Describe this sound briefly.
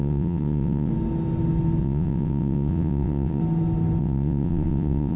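Steady cabin noise inside an Airbus A320 airliner on the ground: a rushing hiss with several steady humming tones from the aircraft's systems.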